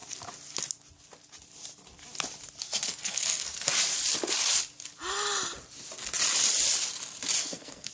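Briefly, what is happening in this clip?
Christmas wrapping paper being crinkled and torn off a gift box by hand.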